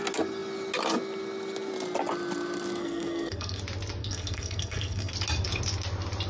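A steady hum with a few sharp clicks and knocks of kitchenware. Then, about three seconds in, a metal spoon stirs and scrapes thick pakora batter in a ceramic plate: a quick run of small clicks and scrapes, with one louder knock.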